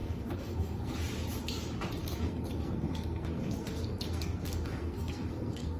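Soft, scattered clicks and small rustles of people eating fried food with fingers and plastic forks from paper wrappers, over a steady low hum.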